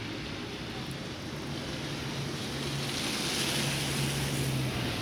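A motor vehicle passing unseen on a street: a low engine hum and a rising hiss build from about one and a half seconds in, reach their loudest past the middle, then ease off, over a steady outdoor background noise.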